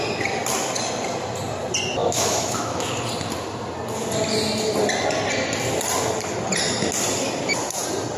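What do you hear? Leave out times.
Badminton rally.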